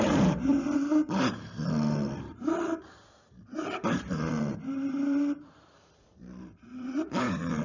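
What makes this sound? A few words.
big cat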